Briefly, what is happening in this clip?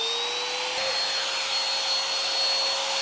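Compact trim router switched on.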